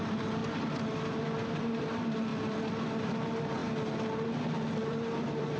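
Self-propelled forage harvester running steadily at work while chopping grass for silage: a loud, even machine drone with a steady whine running through it.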